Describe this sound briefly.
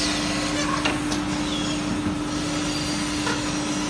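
Automatic melamine tableware edge-grinding machine running.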